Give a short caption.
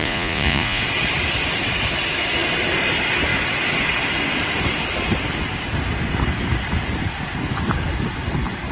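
SJ passenger train pulling into the station: a heavy rumble as the locomotive and coaches roll past.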